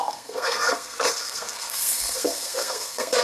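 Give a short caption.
Doubanjiang paste frying in hot oil in a wok: short spells of sizzling as it is stirred, with a spatula scraping and tapping against the wok.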